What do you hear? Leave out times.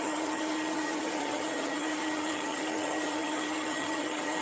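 Kirby G7 Ultimate vacuum cleaner running steadily on its hose with a floorhead attachment, a constant motor hum and whine over the rush of air, while the head is worked back and forth over a small carpet mat.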